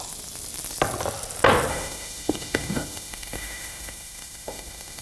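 Kebabs sizzling steadily on a hot electric grill, with a few knocks and clicks of kitchenware being handled; the loudest is a single sharp knock about one and a half seconds in.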